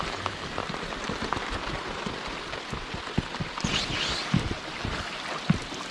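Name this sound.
rain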